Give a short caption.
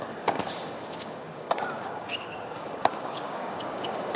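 Tennis rally on a hard court.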